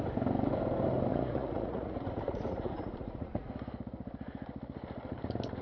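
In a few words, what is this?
motorcycle engine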